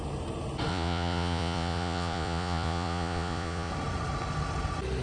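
Volvo 9600 sleeper coach's diesel engine running steadily as the bus moves slowly across the lot, a low rumble with a brighter hiss added from about a second in.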